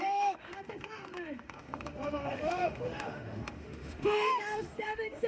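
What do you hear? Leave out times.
Several people shouting and calling out over one another, voices overlapping throughout, as in spectators and players calling during a water polo game.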